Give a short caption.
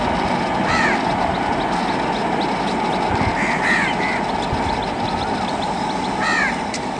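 A passing LHB passenger train's rumble fading away as it runs off into the distance, with crows cawing repeatedly over it.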